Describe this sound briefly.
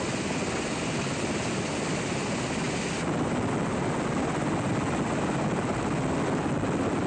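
Loud, steady running noise of a UH-60 Black Hawk helicopter's engines and turning rotor at close range.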